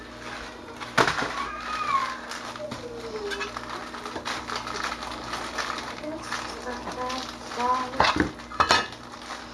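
A wooden soap cutter with a metal blade clinks and knocks as a loaf of soap is set in and cut. There is one sharp knock a little over half a second in and a cluster of knocks near the end.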